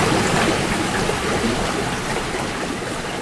Ardeshir Palace, Fars Province, Iran. - Stream by the Ardeshir Palace
Stream flowing from a pond in the garden of the ruins of the Ardeshir Palace.
استان فارس, ایران, January 2019